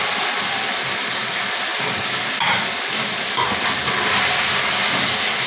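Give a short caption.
Chicken pieces sizzling and frying in a metal karahi over a gas flame while a spatula stirs and scrapes them.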